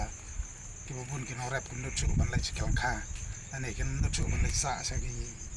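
A man talking, with a steady, high-pitched pulsing insect trill running behind his voice.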